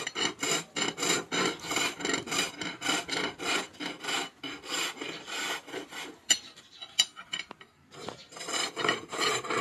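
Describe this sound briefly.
Chisel scraping a wooden handle spun back and forth on a bow lathe: a quick, even run of rasping cuts, one with each stroke of the bow.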